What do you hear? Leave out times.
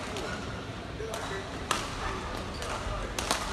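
Badminton hall ambience: a steady background of crowd voices, with scattered sharp clicks of shuttlecocks being struck by rackets.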